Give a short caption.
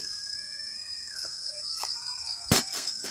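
Steady high-pitched drone of crickets or similar insects, pulsing in places. A few short knocks come through.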